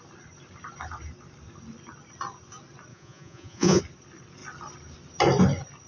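Steel ladle knocking against an aluminium saucepan while stirring agar-agar liquid: one sharp clink about three and a half seconds in, then a short cluster of knocks near the end.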